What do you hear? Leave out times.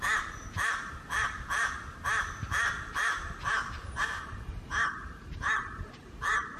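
A crow calling over and over.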